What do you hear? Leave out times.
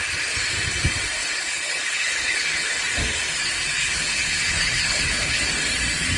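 Steady hiss of escaping steam from a steam locomotive.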